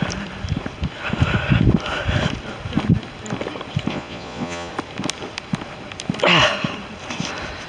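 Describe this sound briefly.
Footsteps of a person walking on a tarmac path.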